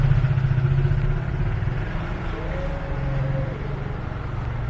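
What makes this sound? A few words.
car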